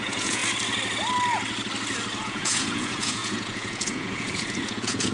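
All-terrain vehicle (four-wheeler) engine idling steadily, with a few sharp clicks over it.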